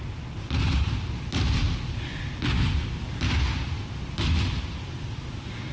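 A volleyball bouncing on the hardwood gym floor: five hollow thuds roughly a second apart, each echoing briefly in the large hall.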